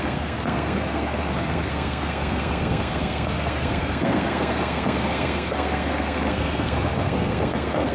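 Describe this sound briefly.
Steady rumbling noise with a few sharp knocks.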